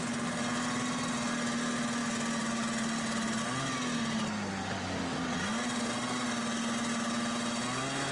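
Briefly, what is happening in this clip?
Vintage snowmobile's two-stroke engine running steadily at trail speed, heard from on board the sled.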